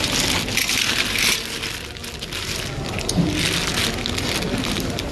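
Clear plastic bag crinkling and crackling as a hand squeezes and turns it, loudest about a second in.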